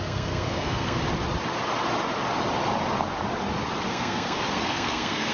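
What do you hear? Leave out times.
Water running down a glass water-wall fountain: a steady rushing.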